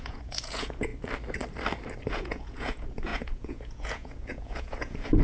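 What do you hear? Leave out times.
Close-miked chewing of a mouthful of salad with crisp lettuce: a steady run of wet crunches.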